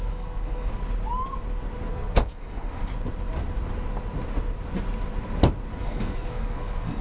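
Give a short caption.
Steady low rumble of wind buffeting the microphone and the machinery of the Condor Vitesse, a high-speed catamaran ferry, heard on its open deck under way, with a steady hum and several sharp clicks.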